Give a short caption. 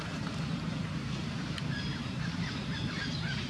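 Outdoor ambience.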